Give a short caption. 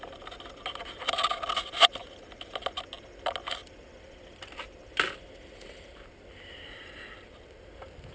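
Bicycle riding along a gravel and dirt trail.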